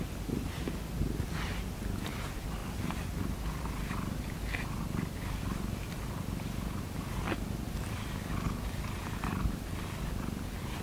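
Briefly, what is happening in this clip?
A domestic cat purring faintly and steadily as it is stroked and groomed with a rubber brush.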